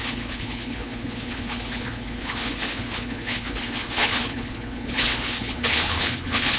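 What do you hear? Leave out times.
Cabin sound of a Golden Dragon Astar electric city bus: a steady electrical hum with road rumble.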